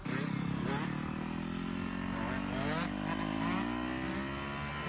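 Dirt bike engine revving at high throttle, its pitch climbing in several sweeps.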